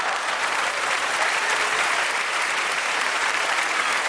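Live theatre audience applauding steadily.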